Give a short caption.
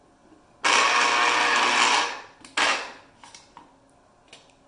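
Electric citrus juicer motor spinning its reamer cone as an orange half is pressed down on it.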